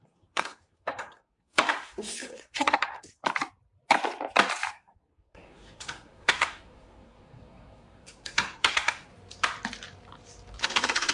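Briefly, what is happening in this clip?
Small plastic fidget toys and containers being handled and set down: a string of sharp clicks and taps, some in quick rattling runs.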